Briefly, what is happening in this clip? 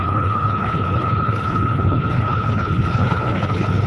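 Passenger train running along the track, heard from beside a coach's open window or door.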